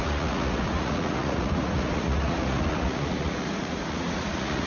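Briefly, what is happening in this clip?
Ocean surf.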